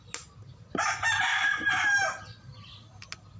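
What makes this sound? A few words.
rooster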